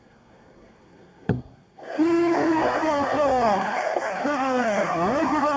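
One dart thuds into the board about a second in, landing the double that wins the leg. Half a second later a packed darts crowd breaks into loud cheering and chanting, many voices rising and falling in pitch.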